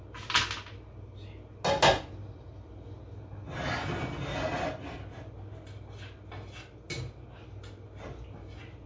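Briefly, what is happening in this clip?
Kitchen handling sounds from cooking.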